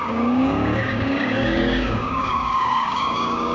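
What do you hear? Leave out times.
Car tyres screeching continuously, the pitch wavering up and down, as a car spins donuts in the intersection, with the engine revving underneath.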